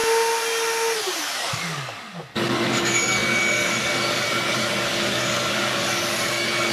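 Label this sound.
band saw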